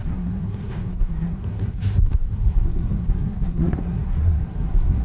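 A steady low electrical hum, with a few soft knocks and handling sounds; the loudest is a thump about one and a half seconds in.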